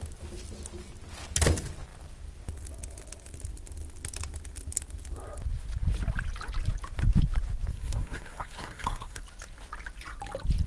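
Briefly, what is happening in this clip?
Two sharp knocks as split logs are pushed into a wood-fired brick oven.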